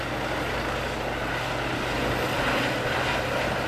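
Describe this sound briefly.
Eurocopter EC135 helicopter's turbines and rotors running close by.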